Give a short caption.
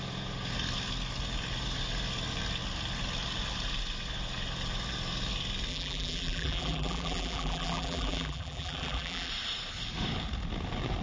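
Jump aircraft's engine and propeller droning steadily inside the cabin by the open door.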